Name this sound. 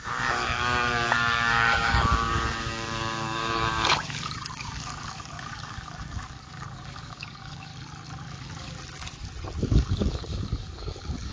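DC motor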